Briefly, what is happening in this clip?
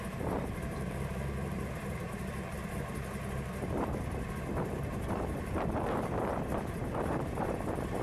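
1932 Ford three-window coupe hot rod's engine idling.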